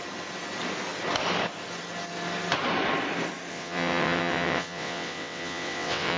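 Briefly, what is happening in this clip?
A 3-ton hydraulic closed-die forging hammer striking a red-hot billet to forge a flange yoke.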